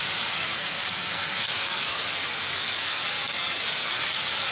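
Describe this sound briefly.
Model train of coal hopper cars rolling past on the layout's track: a steady rushing hiss of metal wheels on rails. Late on comes a quick run of sharp clicks.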